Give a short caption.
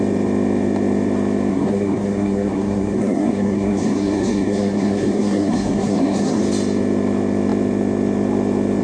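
Aquarium pump running with a steady electrical hum, a few faint clicks scattered through it.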